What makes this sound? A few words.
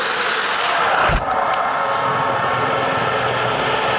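skis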